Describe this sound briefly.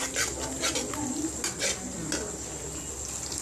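Flat metal spatula stirring and scraping a thick masala around a metal kadhai, with irregular clinks and scrapes against the pan. Under them runs a steady sizzle of the masala frying in oil.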